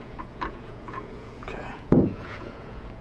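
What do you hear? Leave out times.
Light metal clicks and taps as a high-pressure fuel pump's internal sleeve and parts are handled and lifted out of the pump body by hand. A brief vocal sound.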